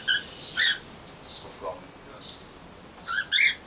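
Cockatiels in an aviary calling: a string of short chirps and squawks. The loudest come right at the start, near one second, and as a pair about three and a half seconds in, with softer calls in between.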